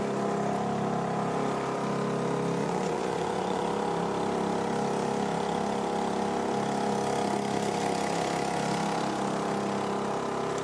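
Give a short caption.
Small outboard motor on a canoe running steadily at about a third throttle.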